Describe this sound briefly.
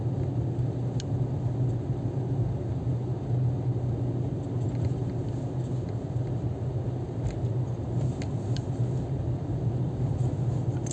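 Car driving along a road: a steady low drone of engine and tyres.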